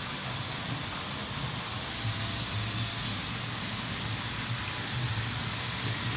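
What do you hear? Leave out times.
Märklin HO-scale model trains rolling over metal M-Track, a steady hiss-like rattle of wheels on rails with a faint motor hum underneath.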